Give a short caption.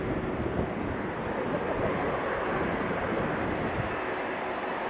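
Boeing 777-300ER's two GE90-115B turbofans at takeoff thrust, a steady dense rush of jet noise as the airliner accelerates down the runway toward lift-off.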